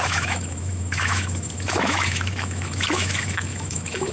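A hooked small snakehead thrashing at the water's surface as it is pulled in on a pole line, making a series of about five splashes roughly a second apart.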